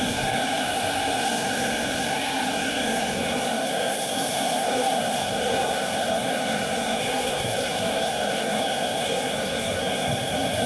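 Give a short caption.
FPV quadcopter's electric motors and propellers whining steadily, heard from the drone's own onboard camera, the several tones of the whine wavering up and down together as the throttle changes.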